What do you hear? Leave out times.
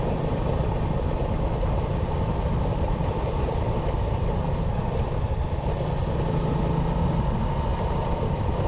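Motorcycle riding at a steady pace: the engine runs evenly under a heavy rush of wind on the bike-mounted camera's microphone, with a faint steady whine.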